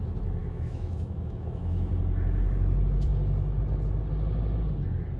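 Car driving slowly, a steady low engine and road rumble with a faint hum.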